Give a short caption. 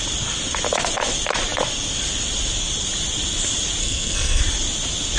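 Steady high-pitched drone of an insect chorus.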